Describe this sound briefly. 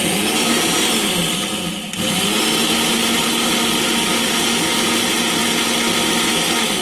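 Small electric spice grinder (mixer-grinder) running, grinding dry spices in its steel jar.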